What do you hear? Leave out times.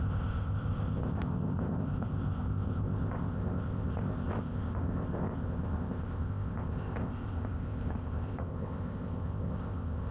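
A car engine, the Bonneville Jetta's modified 2.0-litre turbocharged four-cylinder, runs at a steady speed as the car rolls slowly forward.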